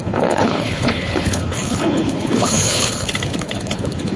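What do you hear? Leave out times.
Spinning reel being cranked against a hooked fish, its gears ticking in quick runs.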